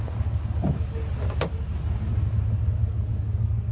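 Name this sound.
pickup truck engine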